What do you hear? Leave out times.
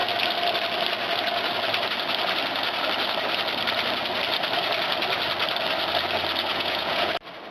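A jet of water spraying onto the spinning plastic fan blades of a homemade mini hydroelectric generator.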